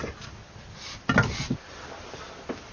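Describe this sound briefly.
Someone moving about a small wooden room: clothing rustling, things being handled and scraped, and scattered knocks.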